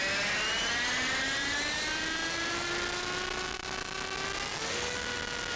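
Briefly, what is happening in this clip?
Align T-Rex 500 electric RC helicopter spooling up on the ground, heard close up from a camera strapped to it. The whine of its motor and drive gears rises steadily in pitch.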